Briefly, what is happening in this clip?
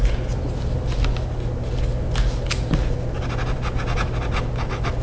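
Fine-tip ink pen scratching across paper in many short, irregular strokes as lines of an ink drawing are darkened. The strokes are faint over a steady low hum.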